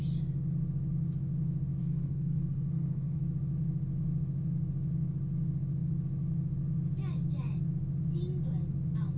大武鄉南迴鐵路, Dawu Township, Taitung County - Train news broadcast sound
In the train carriage, Train news broadcast sound